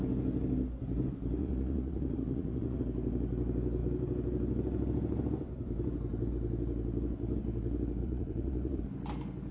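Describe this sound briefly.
Ducati Scrambler's air-cooled L-twin engine idling steadily in an underground parking garage.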